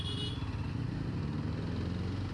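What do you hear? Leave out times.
Yezdi Roadster's single-cylinder engine running on the move.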